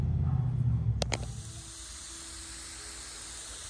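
Garden sprayer wand misting water over potted succulent seedlings: a steady hiss of spray that starts after two sharp clicks a little over a second in. A low rumble fills the first second or so.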